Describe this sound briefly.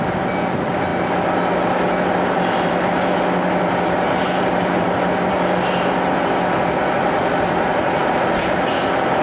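Diesel railcar engine idling during a station stop, heard from inside the passenger cabin: a steady hum with several held tones.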